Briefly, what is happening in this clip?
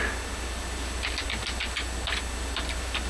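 Typing on a computer keyboard: scattered key clicks.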